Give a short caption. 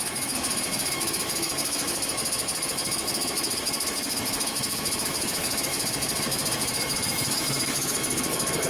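Live-steam Gauge 1 model of a Southern Pacific F-4 2-10-2 locomotive running under steam: a steady mix of exhaust, steam hiss and the rattle of its wheels and running gear on the track.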